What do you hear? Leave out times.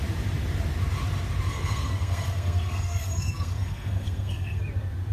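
Passenger train hauled by a GEK-class diesel locomotive rolling slowly into a station, heard from aboard: a steady low rumble.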